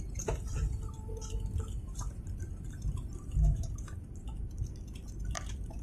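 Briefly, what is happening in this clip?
Low rumble of an airliner rolling out on the runway after landing, spoilers raised, heard from inside the cabin.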